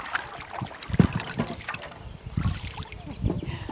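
Double-bladed kayak paddles dipping into calm river water in an uneven rhythm, with splashing and dripping from the blades between strokes.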